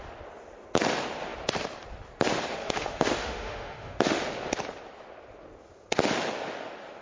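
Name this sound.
firework battery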